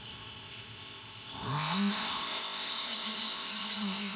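Chainsaw engine revved up about one and a half seconds in, its pitch climbing quickly and then held at high revs, dipping slightly near the end.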